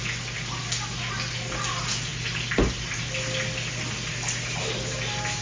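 Steady hissing rush of kitchen noise with a low hum under it, broken by a few light clicks and one louder knock about two and a half seconds in.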